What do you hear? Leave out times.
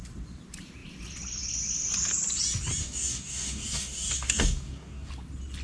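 Birds chirping in quick repeated phrases over a low steady rumble.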